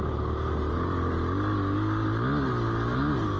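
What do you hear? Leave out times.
Dirt bike engine running under changing throttle as it is ridden along a trail, its pitch rising and falling with the throttle, heard from a camera mounted on the rider.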